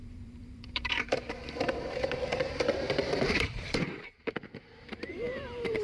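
Skateboard wheels rolling on concrete, growing louder as the board comes closer, then a sharp pop of the tail and a hard clack of the board landing around three and a half seconds in.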